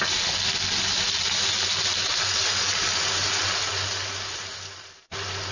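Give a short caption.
Yogurt-marinated chicken pieces sizzling in a hot oiled frying pan on high heat, stirred with a silicone spatula.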